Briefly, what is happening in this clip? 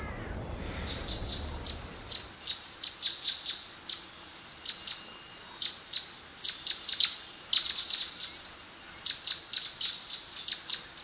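Small songbirds singing in rapid bursts of short, high chirps, with a few longer whistled notes.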